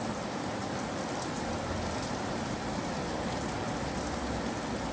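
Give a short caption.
Steady rain, an even hiss with a scattered patter of drops, played as a sleep-relaxation sound bed.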